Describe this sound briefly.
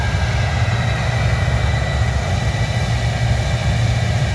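Case 2555 cotton picker running, a steady heavy engine drone with several steady high whining tones over it, growing slowly louder.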